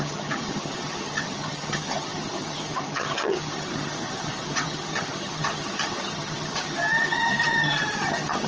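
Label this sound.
chicken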